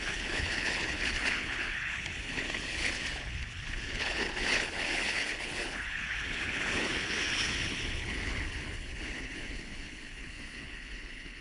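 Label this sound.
snow sliding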